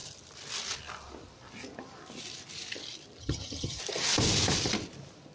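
Clear plastic protective wrap on car seats rustling and crinkling, with knocks as someone handles it and climbs through the cabin; the loudest rustle, with a thud, comes about four and a half seconds in, and a short burst follows near the end.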